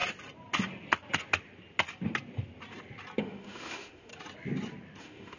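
Steel mason's trowel scraping and tapping on wet concrete: a quick run of sharp scrapes and clicks in the first two or three seconds, then a few softer scrapes.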